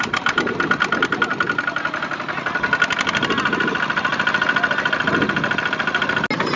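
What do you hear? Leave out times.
Kubota walking tractor's single-cylinder diesel engine chugging with a fast, even beat, working hard as it drags its trailer through deep mud.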